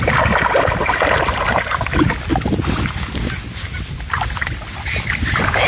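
A dog wading through shallow pond water, its legs splashing and sloshing in irregular bursts, busiest in the first second or so and again near the end, over a steady low rumble.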